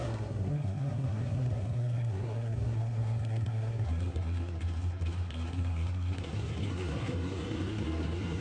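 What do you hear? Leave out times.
Pulling tractor's engine running hard at high revs.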